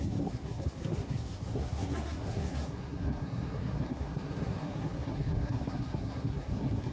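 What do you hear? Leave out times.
A small narrow-gauge diesel locomotive's engine running steadily at a low, throbbing pitch as the locomotive approaches along the track.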